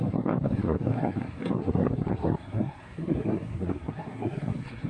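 Kobelco hydraulic excavator running under load as it lowers a slung concrete sheet pile, a loud, rough, uneven noise that dips briefly about halfway through.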